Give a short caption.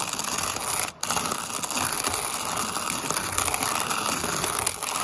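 Antique hand-cranked coffee grinder grinding roasted coffee beans in its steel burr.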